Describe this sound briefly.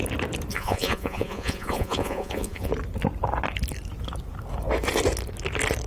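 Close-miked chewing of a mouthful of saucy food, with many short, irregular wet clicks and crunchy bites.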